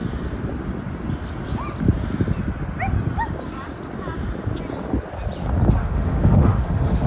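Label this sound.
dog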